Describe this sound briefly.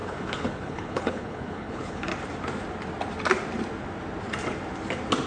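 Small medicine boxes and packets being set down and moved about on the plywood shelves of a wall cabinet: scattered light knocks and taps at an uneven pace.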